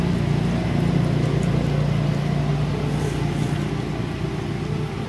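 A steady low motor hum, like an engine running some way off.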